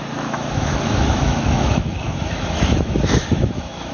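Wind buffeting the microphone in irregular low gusts, heaviest in the second half, over the steady low hum of a lawn mower engine running.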